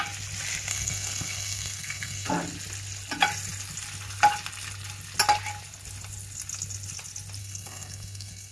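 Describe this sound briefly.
Bacon sizzling in a frying pan while being stirred and scraped with a fork.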